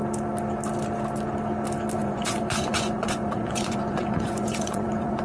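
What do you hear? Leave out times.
Boiled crawfish shells being cracked and peeled by hand: scattered small clicks and crackles.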